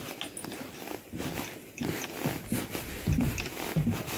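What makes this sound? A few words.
footsteps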